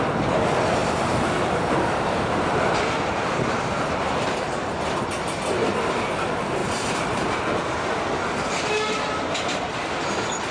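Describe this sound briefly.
Freight train rolling past close by: a steady rumble of steel wheels on rail.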